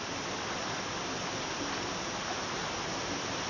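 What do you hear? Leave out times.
Steady, loud rush of flowing river water.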